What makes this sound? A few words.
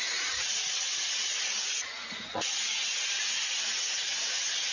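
angle grinder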